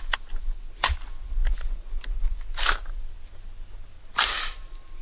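ATI Omni AR-15 rifle making a series of sharp metallic clicks and snaps: a few quick clicks in the first second, a short scrape about three seconds in, and a louder snap with a brief rattle about four and a half seconds in, over a steady low hum.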